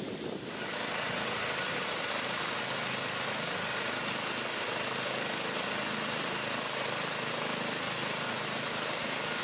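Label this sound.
helicopter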